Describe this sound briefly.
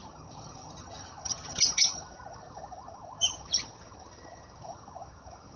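Caged lovebirds giving short, sharp chirps at scattered moments.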